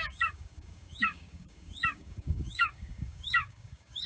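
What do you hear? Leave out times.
A young golden eagle calling in a run of short, high, thin chirps.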